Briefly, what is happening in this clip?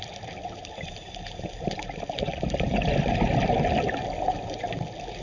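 Scuba diver breathing through a regulator underwater.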